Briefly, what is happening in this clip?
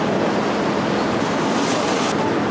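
City street traffic noise.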